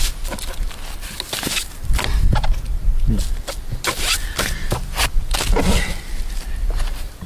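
Wind rumbling on the microphone, strongest about two to two and a half seconds in, over scattered light taps and clicks from handling a plastic-wrapped bamboo rolling mat and a rice-covered nori sheet on a plastic cutting board.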